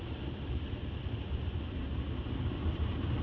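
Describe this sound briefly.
Steady rushing noise with a deep rumble underneath, heard from inside a car's cabin, growing gradually louder.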